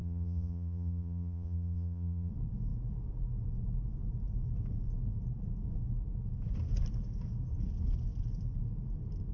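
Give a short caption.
Car cabin noise while driving on a wet road: a steady low rumble of engine and tyres.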